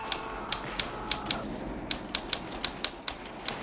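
Typewriter keys striking one by one, about three to four sharp clacks a second, over a steady background hiss.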